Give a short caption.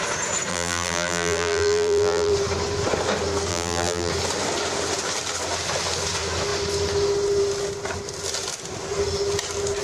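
Excavator demolishing a building: its engine and hydraulics run under load with a tone that comes and goes, over continuous crunching, scraping and clanking of breaking concrete, steel and debris.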